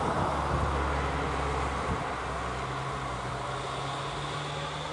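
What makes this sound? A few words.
motor vehicle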